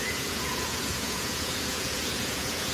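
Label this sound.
outdoor ambience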